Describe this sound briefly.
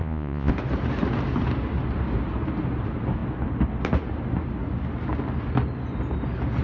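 New Year fireworks going off across a city: a constant rumble of booms with frequent sharp bangs throughout.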